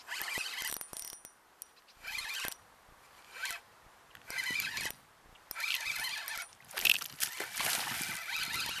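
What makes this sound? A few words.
fishing reel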